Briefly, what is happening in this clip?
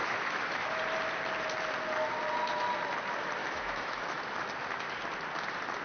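Audience applauding in a large hall.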